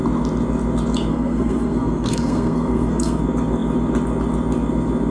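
A man biting into and chewing a Jamaican beef patty, soft wet mouth sounds with a few faint clicks, over a steady low hum.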